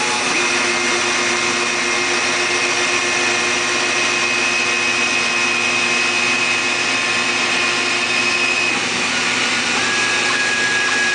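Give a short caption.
Rotozip spiral saw running steadily as the spindle of a home-made CNC router, cutting into a sheet. Over it.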